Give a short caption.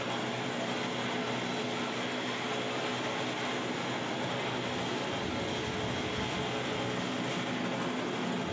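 Steady aircraft engine roar, unchanging in level throughout, with a faint steady hum in it.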